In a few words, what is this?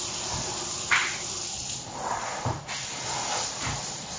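water tap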